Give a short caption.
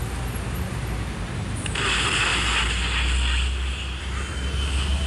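Grundig G2 Reporter portable radio hissing with FM static as it is tuned between stations, over a low rumble on the microphone.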